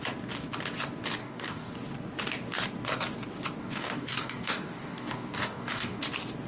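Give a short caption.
A deck of tarot cards being shuffled by hand: a long run of quick papery flicks and slaps, coming in irregular clusters.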